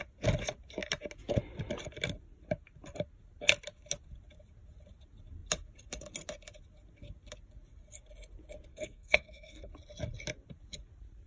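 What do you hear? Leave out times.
Irregular small metallic clicks, taps and clinks as a small titanium lockpick and a stainless steel wire hook are handled over a plastic tub.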